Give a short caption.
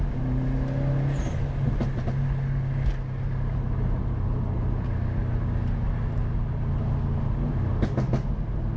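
Subaru WRX STI's remapped turbocharged 2.5-litre flat-four running under load, heard from inside the cabin while driving. The engine note rises with the revs several times and drops back between, as it accelerates and changes gear, with a few short sharp clicks along the way.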